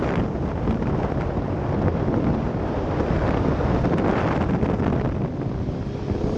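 Heavy wind noise on the microphone of a motorcycle-mounted camera at road speed, with the bike's engine running underneath; the engine note comes through more clearly and rises near the end.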